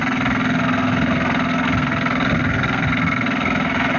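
A small engine running steadily at idle, with a fast, even pulse.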